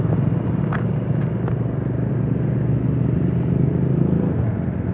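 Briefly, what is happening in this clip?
Small motorcycle engines running steadily, with wind and road noise, heard from a moving scooter ride.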